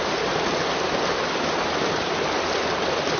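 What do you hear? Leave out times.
Shallow stream water rushing and splashing as it pours white and foaming down a sloping rock slab, a steady, even rush with no breaks.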